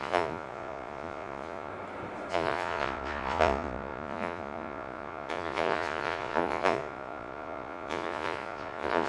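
Kodak Carousel slide projectors changing slides: mechanical clunks in pairs about a second apart, repeating every three seconds or so, over a steady hum.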